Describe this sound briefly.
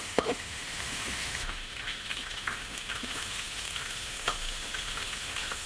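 Chopped frog meat, garlic and sliced red chillies sizzling in hot oil in a steel wok, with a metal spatula scraping and clacking against the pan as the food is stirred.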